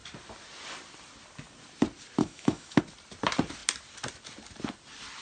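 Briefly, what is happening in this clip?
Shiba Inu puppy tussling with a plush slipper.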